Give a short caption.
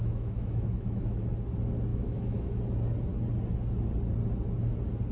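Inside a car cabin at highway speed: a steady low engine and road drone.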